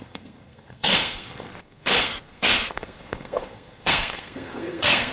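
Chalk line snapped against a drywall wall five times, each a sharp slap with a short fading tail, marking blue layout lines for wall panels.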